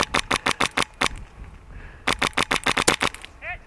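Airsoft rifle firing quick strings of sharp shots, about seven a second: about eight shots, a single shot a little after a second in, then another string of about eight from just over two seconds in.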